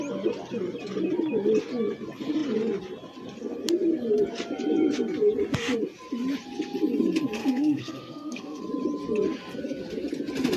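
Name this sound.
pigeon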